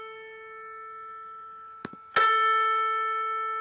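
Recorded piano A4 double-string unison from a tuning app, two strings sounding the same note and dying away. About two seconds in there is a click, then the unison is struck again and decays, now tuned clean with no audible beating.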